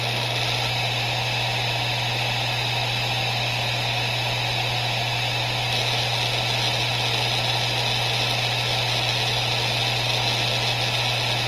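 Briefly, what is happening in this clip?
Maxtor MaXLine Plus II 250 GB 7200 rpm hard drive spinning at speed: a steady low hum under an even whirring hiss.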